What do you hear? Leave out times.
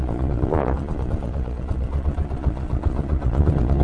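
Outrigger fishing boat's engine running steadily under way.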